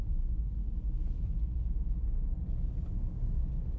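Steady low rumble of a vehicle on the move, with wind noise.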